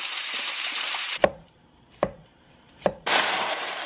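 Chicken broth pouring from a carton into a pot of chopped vegetables, a steady splashing hiss that cuts off about one and a half seconds in. Three sharp knocks follow, then dry rotini pasta pouring from its box into the pot near the end.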